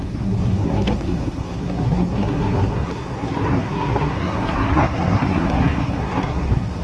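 Wind buffeting a camcorder microphone: a steady, fluctuating low rumble with a few faint clicks.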